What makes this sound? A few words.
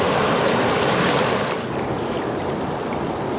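rushing noise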